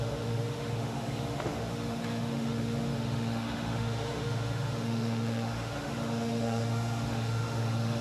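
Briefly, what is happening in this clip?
Steady electric motor hum, even in level.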